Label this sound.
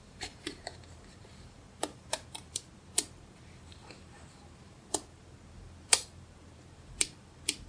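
magnetic balls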